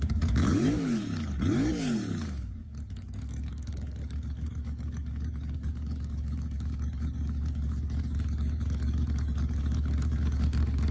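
Pickup truck engine revved hard twice, then held at a steady high rev for several seconds, then climbing in pitch again near the end.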